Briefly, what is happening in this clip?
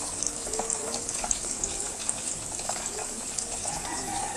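An egg and sliced Chinese sausage sizzling in hot oil in an aluminium wok: a steady hiss with frequent small crackles and pops.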